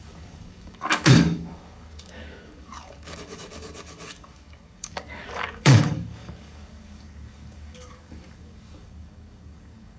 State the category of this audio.
Sound effects > Human sounds and actions